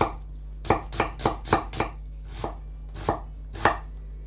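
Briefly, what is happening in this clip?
Chef's knife chopping an onion on a bamboo cutting board: a few single cuts.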